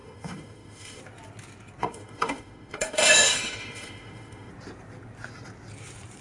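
Small metal items clinking on a stainless-steel counter, with a few light knocks and then a loud ringing metallic clatter about three seconds in that dies away within a second.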